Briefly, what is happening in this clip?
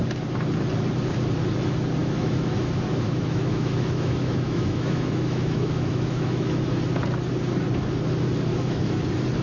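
Motorboat engine running steadily under way, a continuous low hum, with water rushing along the hull and wind on the microphone.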